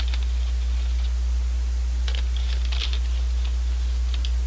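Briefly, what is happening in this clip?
A paper fries bag crinkling and rustling in the hands, with a few crunches of fries being chewed, as short scattered clicks and crackles over a steady low hum.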